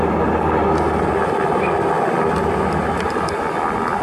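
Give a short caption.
Black Hawk helicopter hovering with a sling load on a long line, a steady drone of many tones.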